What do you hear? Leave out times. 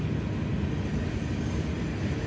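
Union Pacific freight train rolling past, a continuous rumble of wheels and cars on the rails.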